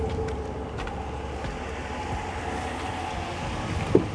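Ram 1500 Rebel pickup's 5.7-litre V8 idling with a steady low rumble and a faint hum. About four seconds in, the passenger door handle is pulled and its latch gives a single sharp click.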